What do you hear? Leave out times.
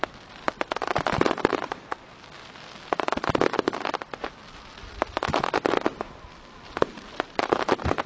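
Aerial fireworks bursting in a rapid barrage: many sharp bangs.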